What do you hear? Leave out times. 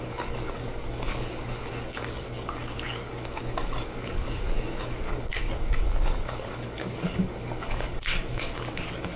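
Close-miked chewing and mouth smacking while eating loaded jalapeño cheddar sausage by hand, with scattered wet clicks.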